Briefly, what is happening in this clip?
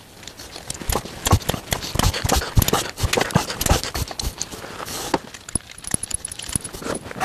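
Irregular metallic clicks and clinks of a hand tool and loose bolts on a Suzuki GSX-R 750 cylinder head as the camshaft carrier bolts are undone and taken out.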